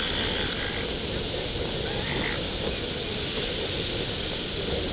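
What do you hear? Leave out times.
Steady wind and surf noise at an elephant seal beach.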